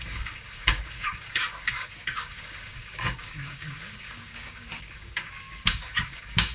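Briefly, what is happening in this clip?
Kitchen knife chopping red bell pepper on a wooden cutting board.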